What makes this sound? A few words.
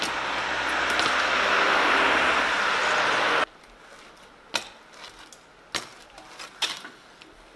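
BMX bike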